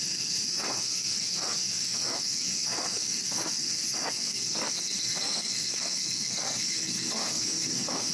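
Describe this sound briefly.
A steady, high-pitched chorus of insects.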